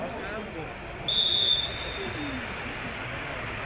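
Referee's whistle: one short blast about a second in, signalling that the free kick may be taken, over distant voices of players and spectators. A single dull thump near the end.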